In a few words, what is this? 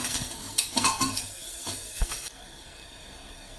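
cookware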